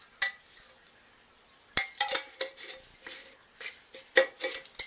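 Scattered clinks and knocks of glassware and containers being handled on a tabletop, each short with a brief ring; one near the start, a cluster about two seconds in, and more just past four seconds.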